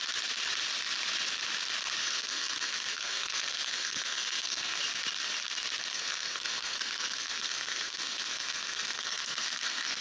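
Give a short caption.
Flooded creek in spate: fast, muddy floodwater rushing and churning past tree trunks, giving a steady, crackling hiss.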